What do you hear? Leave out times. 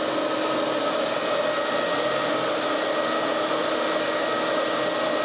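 Loud steady whirring hum of an appliance motor running, holding a few fixed tones.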